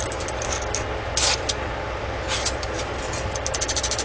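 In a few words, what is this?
post drill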